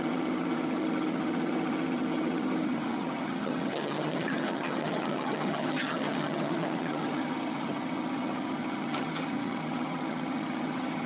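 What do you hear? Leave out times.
Fiat 550 tractor's diesel engine running steadily under load as the trailer bed tips up.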